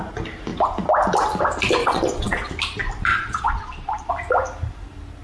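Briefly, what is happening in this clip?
Motor oil pouring from a plastic jug into an engine with its intake manifold off, the jug glugging and gurgling unevenly as air bubbles back in while the oil splashes into the open valley.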